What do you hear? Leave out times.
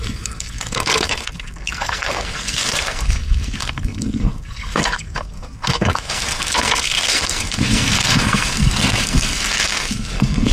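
Hands groping and pulling through wet mud, shallow water and water hyacinth, with irregular sloshing and squelching and many short sharp splashes and clicks.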